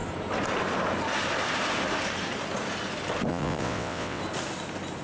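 Long-reach demolition excavator's hydraulic crusher jaw breaking away concrete, with a dense crackle of crumbling concrete and falling rubble starting about half a second in and a few sharper knocks past the middle, over the steady hum of the excavator's engine.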